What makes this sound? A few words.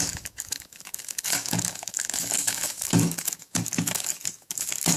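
plastic wrap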